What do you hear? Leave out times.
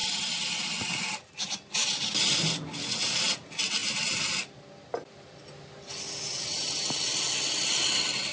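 Woodturning on a lathe: spinning wood rasping and rubbing against a tool, a steady hiss broken by many abrupt cuts.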